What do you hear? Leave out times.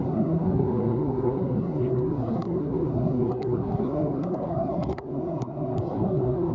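Jet airliner cabin noise at a window seat during the descent: a steady engine roar with a constant droning tone from the engines.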